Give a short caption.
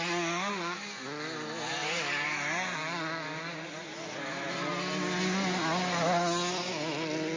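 Several classic motocross bikes racing, their engines revving up and down and overlapping as they go round the dirt track.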